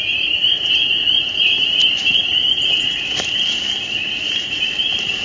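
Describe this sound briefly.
Chorus of frogs calling, a continuous high-pitched din.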